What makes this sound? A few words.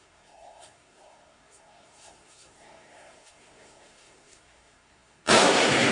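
rifle shot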